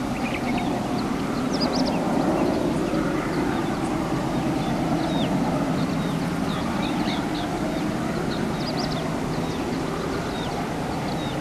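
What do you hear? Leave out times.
Distant WDG-3A diesel locomotive, an ALCO 16-cylinder, running with its passenger train: a steady low rumble. Small birds chirp over it throughout.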